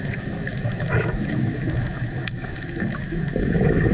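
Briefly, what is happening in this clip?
Underwater ambience through a dive camera's housing.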